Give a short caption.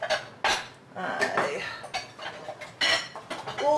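Dishes and bowls clinking and knocking together as they are moved about to get a bowl out: a handful of separate sharp clacks.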